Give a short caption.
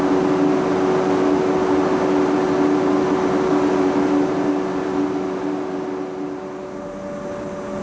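KuMoYa 443-series inspection electric train standing at a platform, its onboard electrical equipment humming steadily with several fixed tones.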